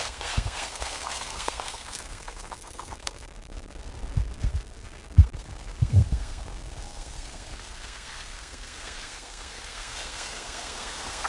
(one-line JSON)
{"title": "ramassage de fleur de sel loi", "description": "enregistré lor du tournage fleur de sel darnaud selignac", "latitude": "46.22", "longitude": "-1.44", "altitude": "1", "timezone": "Europe/Berlin"}